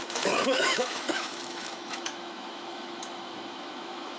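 Stick-welding electrode being tapped and scratched on steel to strike an arc: a loud, short crackling burst about a second long near the start, then a few faint clicks, over a steady hum.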